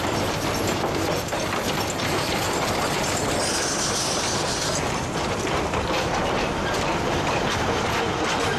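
C2 narrow-gauge steam locomotive pulling slowly past at close range with its passenger coaches, steam hissing, then the coaches' wheels clicking over the rail joints as they roll by. A brief high hiss sounds about three and a half seconds in.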